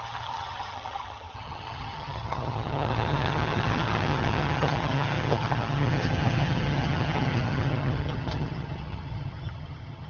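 Toyota Tacoma pickup driving onto a gravel clearing: engine hum and tyres crunching on gravel grow louder, peak about six seconds in, then fade as the truck pulls away and brakes to a stop.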